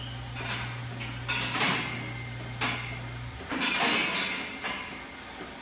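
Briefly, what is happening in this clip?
Milking parlor equipment clanking.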